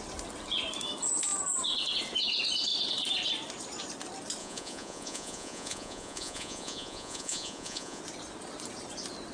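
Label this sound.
songbird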